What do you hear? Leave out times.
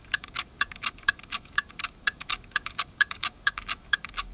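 A clock ticking steadily: sharp, evenly spaced ticks at a quick pace, with no other sound behind them.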